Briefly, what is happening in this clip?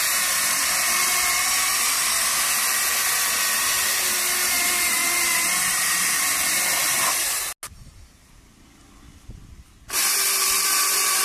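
Two-man Sharpex electric chainsaw cutting through a log: a steady motor-and-chain whine with a hissing high end, its pitch wavering slightly under load.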